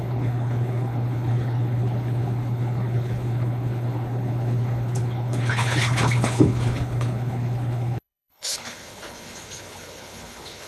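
A steady rushing noise with a low hum in a bathroom, like water running. About five and a half to six and a half seconds in, a quick cluster of knocks and scrabbles comes as a cat jumps down into the acrylic bathtub, the loudest a single knock. The sound then cuts off abruptly and gives way to quieter room noise with a few faint ticks.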